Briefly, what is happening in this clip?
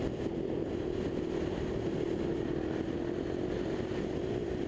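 Motocross dirt bike engine running hard at high revs, a loud, steady drone whose pitch rises and dips only slightly, with a rough rumbling wind noise on the helmet-mounted microphone underneath.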